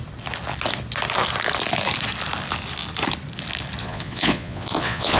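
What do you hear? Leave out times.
Hands working a large batch of white slime packed with polystyrene foam beads.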